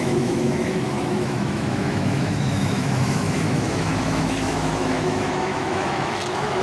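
A field of short-track racing trucks running at speed, several engines sounding together in one loud, steady blend with overlapping engine tones.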